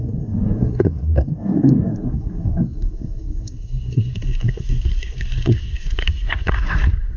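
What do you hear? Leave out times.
Muffled underwater rumble and sloshing with irregular knocks and scrapes, as a camera in a waterproof housing is moved about inside a boat's bow thruster tunnel.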